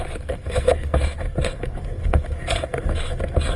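Wind buffeting the microphone with a steady low rumble, broken by irregular sharp snaps and flutters from a red flag flapping beside the camera.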